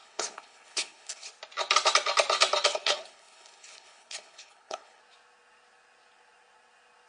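A few sharp wooden knocks and clicks, then a wooden door creaking for about a second and a half, with a couple of fainter clicks after it over a low steady hum.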